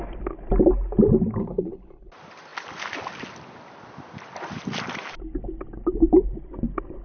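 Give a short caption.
Alternating river sounds: an open-air hiss of flowing water and wind, broken by stretches of muffled underwater sound heard through a camera housing, a low rumble with irregular clicks and gurgles.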